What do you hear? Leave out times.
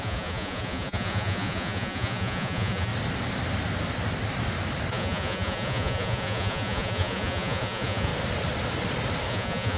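Outdoor ambience: a steady, even rushing noise with thin, high-pitched steady whines that come and go, the whole bed changing abruptly several times.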